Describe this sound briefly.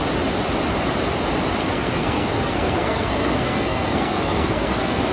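Panther Creek, a fast mountain creek, rushing over rocks in a steady whitewater rush.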